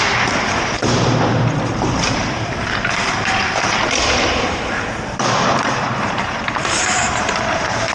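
Hockey pucks struck by sticks and knocking against the ice and boards, with skates scraping the ice in between. There are several sharp cracks, two of them loud, about half a second in and a little past halfway, each echoing briefly in the rink.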